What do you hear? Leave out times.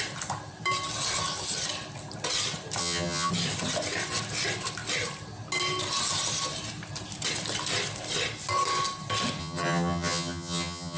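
Slotted metal spatula stirring and scraping curry sauce in an aluminium pot.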